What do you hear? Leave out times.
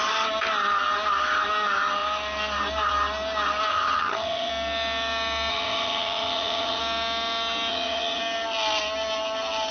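Handheld rotary tool running at high speed, its bit grinding at a small metal friction-drive pulley.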